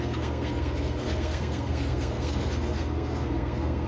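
Shaving brush swirled quickly over the face, building lather: a soft, rapid scratchy brushing, over a steady low hum.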